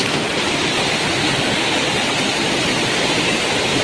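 Steady rush of a waterfall, with rain-swollen water running over the rock slab.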